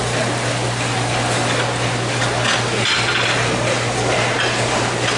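Tuna slices sizzling in hot oil in a frying pan, with a few short clinks of metal on the pan from about halfway through.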